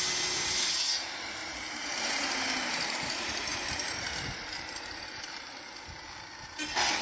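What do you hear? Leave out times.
Corded circular saw running and cutting through plywood sheet, a steady high whine with the rasp of the blade in the wood.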